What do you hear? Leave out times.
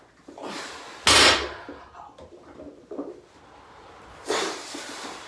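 Loaded barbell set down on the floor between deadlift reps.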